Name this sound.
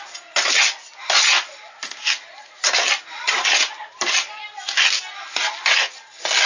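metal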